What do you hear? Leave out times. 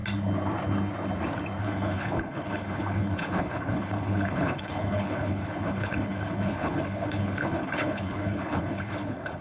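Grundig GWM4762WE20 front-loading washing machine mid-wash.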